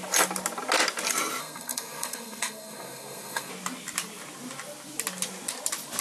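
Plastic Lego bricks clicking and knocking as a brick-built musket is handled and a loose piece is pressed back on. There are a few sharp clicks, the loudest about half a second in, over a faint low hum.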